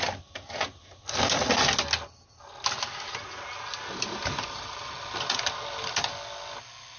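A VHS cassette is pushed into a 1992 Fisher FVH-4901 VCR with clunks of handling. The front-loading cassette carriage then runs with a steady mechanical whirr and several clicks, stopping about a second before the end.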